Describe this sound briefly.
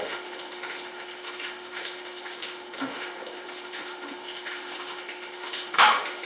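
A steady hum with scattered clicks and knocks.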